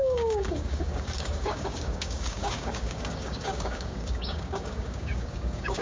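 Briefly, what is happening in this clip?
Backyard chickens clucking, with scattered short clucks and a few longer drawn-out calls.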